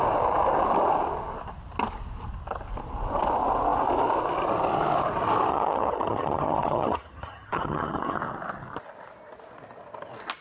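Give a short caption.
Skateboard wheels rolling over rough ground in several long runs, broken by a few sharp clacks of the board: pops and landings of tricks.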